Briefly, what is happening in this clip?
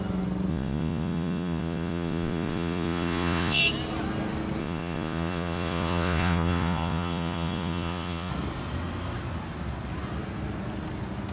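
Engines of slow-moving police vehicles running steadily.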